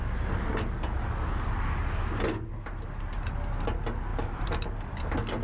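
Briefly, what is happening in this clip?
Steady rumble of a heavy diesel truck engine idling with road traffic, with a few sharp knocks and clinks.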